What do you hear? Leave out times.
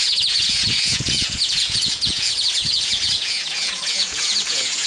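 A colony of weaver birds chattering in a tree.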